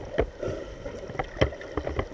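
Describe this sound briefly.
Muffled underwater water noise picked up by a camera in a waterproof housing: irregular sloshing and gurgling surges with scattered clicks.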